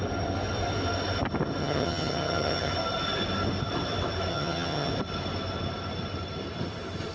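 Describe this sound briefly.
Passenger train arriving at a platform, its coaches rolling past with a low rumble and a steady high-pitched metallic squeal from the running gear.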